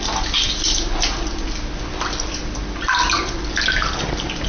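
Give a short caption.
Water dripping and splashing into a bucket as a wet ball of wheat dough is squeezed and kneaded by hand, washing the starch out to leave gluten for seitan.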